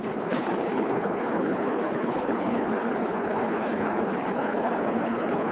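Steady room noise, an even background hiss with a faint click about half a second in.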